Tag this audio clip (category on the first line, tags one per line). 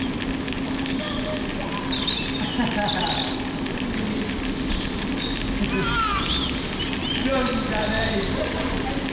Soundscapes > Nature
natural-soundscape
artistic-intervention
field-recording
data-to-sound